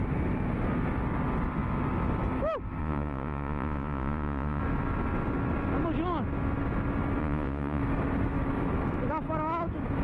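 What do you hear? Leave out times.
Honda CB600F Hornet's inline-four with an Atalla 4x1 exhaust, cruising at a steady highway speed under heavy wind rush on the microphone. The engine note holds nearly level, with a few brief dips.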